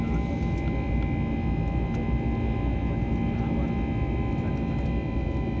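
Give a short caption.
Steady cabin drone of an Airbus A320-family airliner's turbofan engines during the climb after takeoff, heard from a window seat. Several steady whining tones sit over the low rumble.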